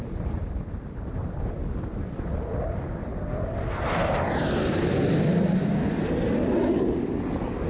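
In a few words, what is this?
fighter jet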